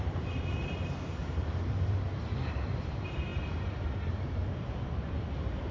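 Road traffic on a street, a steady engine and tyre rumble, with two brief high tones about half a second and three seconds in.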